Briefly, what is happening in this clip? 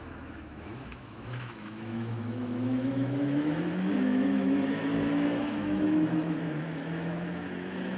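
Rally car engine at full throttle passing by.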